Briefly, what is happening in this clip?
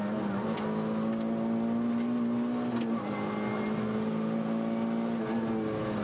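Interior sound of an Opel Corsa rally car's engine running hard at steady high revs.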